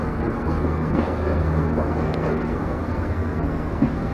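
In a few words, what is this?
airport noise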